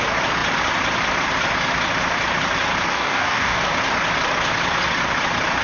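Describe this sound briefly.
Fire apparatus engines running steadily with a loud, even hiss and drone.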